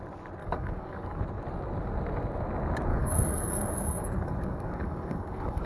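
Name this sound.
e-bike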